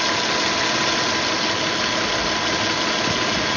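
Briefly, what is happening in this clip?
Audi A6 2.7T twin-turbo V6 running steadily in the engine bay.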